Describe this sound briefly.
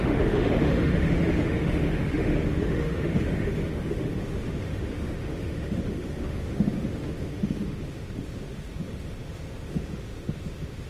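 The radial engines of a four-engined Martin M-130 Clipper flying boat droning as it flies past, on an old, hissy film soundtrack.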